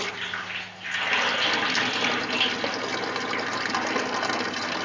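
Water pouring from a hose into a part-filled metal barrel, fed by a Vodoley submersible pump. It is a steady splashing rush that grows louder about a second in.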